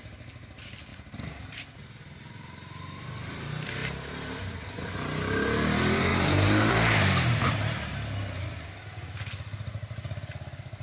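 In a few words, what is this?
motorcycle exhaust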